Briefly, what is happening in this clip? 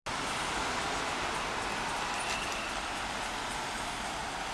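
Steady street traffic noise, cars passing and engines running.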